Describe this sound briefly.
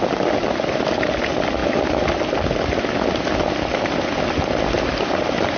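Steady rain pattering close by, a dense, even crackle with no let-up.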